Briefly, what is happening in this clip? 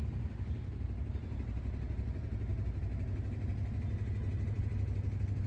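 City street traffic.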